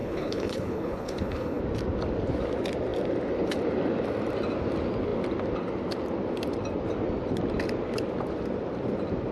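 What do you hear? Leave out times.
Water lapping and sloshing against a plastic kayak hull, with irregular sharp clicks and ticks of fishing tackle being handled as a sabiki rod is rigged.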